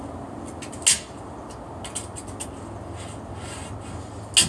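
Tech deck fingerboard clacking against a glass tabletop: one sharp clack about half a second in and another near the end, with fainter ticks between, over a steady low hum.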